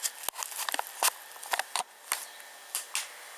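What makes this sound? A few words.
clicks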